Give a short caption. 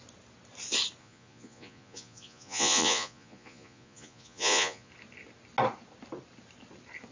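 A person slurping jjajang ramen noodles and chewing: several short slurps.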